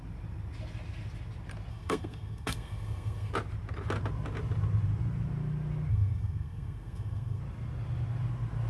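A few sharp plastic clicks as a broken plastic spinning top and a hot glue gun are handled, the loudest about two seconds in, over a low, wavering engine-like rumble.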